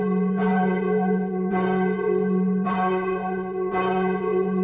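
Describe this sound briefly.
A church bell being swung and rung.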